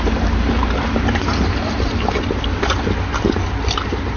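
Boxer dogs chewing pieces of watermelon: a run of irregular short clicks and smacks.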